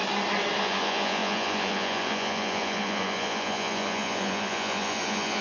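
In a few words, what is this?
freight train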